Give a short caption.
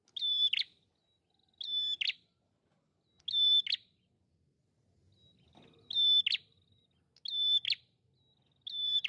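Prenjak kepala merah, a small grey songbird with a rufous head, calling over and over.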